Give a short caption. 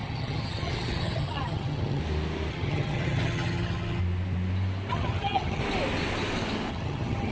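Car engine running at idle close by, with road traffic.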